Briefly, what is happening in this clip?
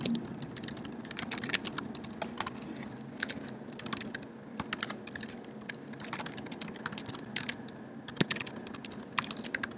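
Typing on a computer keyboard: irregular runs of key clicks broken by short pauses.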